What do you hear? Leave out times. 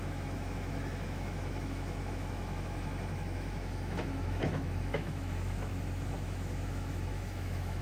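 JCB 3DX backhoe loader's diesel engine running steadily as the backhoe arm digs soil. A few sharp knocks from the bucket and arm are heard.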